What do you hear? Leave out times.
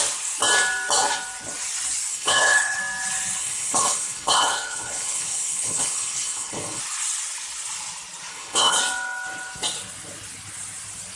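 Metal spatula scraping and clanking against a wok while ginger, garlic, shallots and lemongrass fry in hot oil with a steady sizzle. Many of the knocks ring briefly.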